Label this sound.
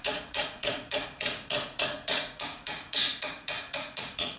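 hammer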